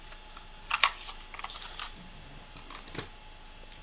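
Plastic cassette cases being handled: a few light clicks and taps, the sharpest about a second in.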